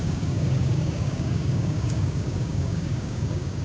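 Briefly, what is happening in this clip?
A steady low rumble of motor noise, with a few faint ticks scattered above it.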